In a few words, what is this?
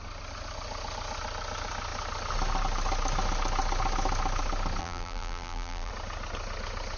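diesel engine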